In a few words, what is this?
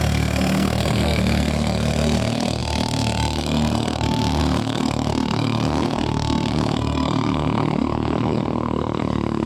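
boat engine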